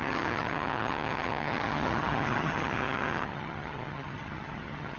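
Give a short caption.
Steady city road-traffic noise with several vehicles swelling past.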